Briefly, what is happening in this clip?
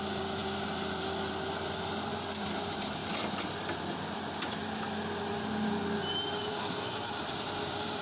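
Halla HE 130W wheeled excavator's diesel engine running steadily under load as it digs and loads soil, with a few short knocks from the working bucket.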